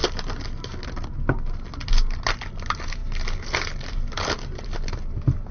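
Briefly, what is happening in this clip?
Foil trading-card pack wrappers crinkling and tearing as sealed packs are handled and opened.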